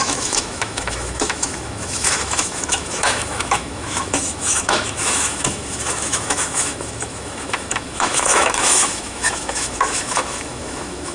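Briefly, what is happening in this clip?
Irregular sharp plastic clicks and snaps, with brief rubbing, as the clips of a rubber hood-to-grille gasket seal are pressed onto a plastic grille by gloved hands.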